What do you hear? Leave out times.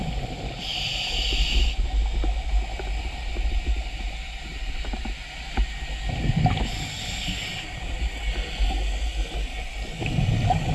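Scuba diver breathing through a regulator underwater: a short hiss on each inhale and a low bubbling rumble of exhaled bubbles, repeating over several breaths. A steady low rumble of water on the waterproof camera housing runs underneath.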